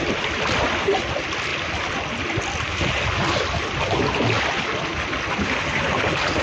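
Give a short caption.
Small sea waves washing and splashing against the rocks of a breakwater, a steady wash of water.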